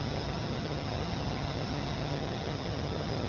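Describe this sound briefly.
Steady drone of a biplane transport aircraft's engine and rushing air, heard from inside the plane in level flight.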